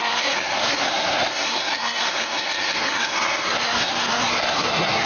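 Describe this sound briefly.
Electric model trains running on metal three-rail track: a steady clattering rumble of wheels and motors with many fine clicks.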